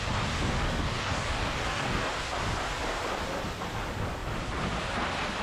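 Creek water rushing between boulders in a steady hiss, with wind buffeting the microphone in low, uneven rumbles.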